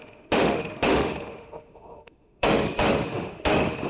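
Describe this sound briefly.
Semi-automatic pistol shots fired mostly in quick pairs, about ten in all over a practical-shooting course of fire. Each sharp crack trails off in a short echo.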